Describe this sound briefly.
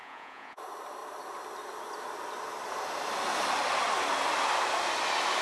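Red regional electric multiple unit running past on the near track.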